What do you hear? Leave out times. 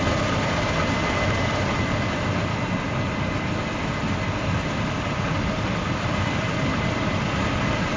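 Combine harvester running steadily at working speed: a low engine drone with a thin, steady high whine over it, without change.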